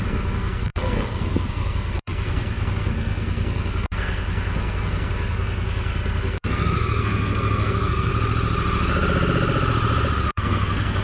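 Motorcycle engine running at idle and low speed, a steady low rhythmic pulse that cuts out briefly five times. From about six and a half seconds in it runs a little louder, with a faint whine on top.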